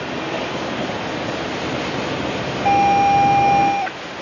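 Double-stack container train on well cars rolling past, a steady rushing rumble of wheels on rail. About three seconds in, a single steady high-pitched tone sounds over it for just over a second and cuts off, the loudest thing heard.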